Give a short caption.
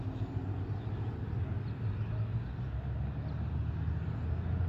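Low, steady diesel engine rumble with a hum, slowly growing louder: a diesel locomotive approaching before it comes into view.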